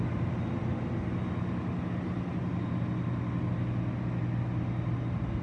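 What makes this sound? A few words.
combine harvester engine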